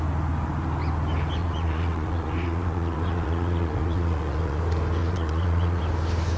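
Lakeside ambience: waterbirds giving many short calls over a steady low hum.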